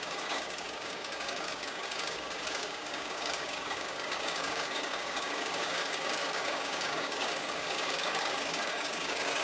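Bench drill press running, its bit drilling a hole through 6 mm mild steel plate as the feed handle is pulled down; a steady, even machine noise.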